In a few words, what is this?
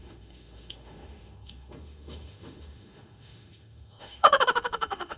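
chewing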